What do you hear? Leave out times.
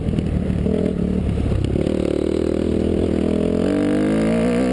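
2006 Honda CRF250R single-cylinder four-stroke motocross engine under load.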